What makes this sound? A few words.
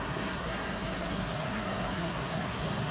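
washing machine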